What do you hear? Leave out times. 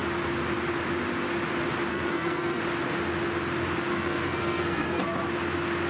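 MS Maschinenbau sawmill line running: electric saw units and roller conveyors give a steady, loud machine noise with a constant hum.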